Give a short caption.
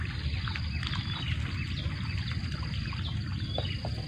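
Steady low rumble of wind on the microphone, with many short, scattered high chirps of small birds.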